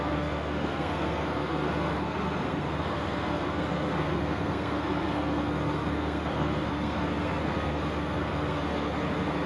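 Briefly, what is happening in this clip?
The high-speed catamaran's diesel engines running steadily, a loud even machinery noise with a constant hum that does not rise or fall.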